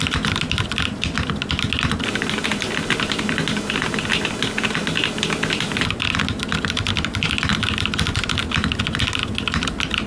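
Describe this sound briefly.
Fast typing on a 65% custom mechanical keyboard (Tofu65 2.0 kit, top-mounted aluminum plate, plate foam only, NK Cream linear switches), picked up by a dynamic microphone.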